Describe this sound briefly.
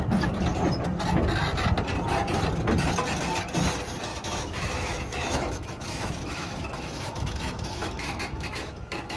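Liebherr 932 crawler excavator's diesel engine running under load as it tracks up onto a lowboy trailer.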